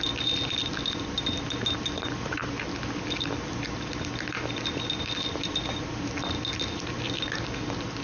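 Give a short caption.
A cat eating small dry kibble from a saucer: irregular bursts of crunching and clinking, broken by short pauses.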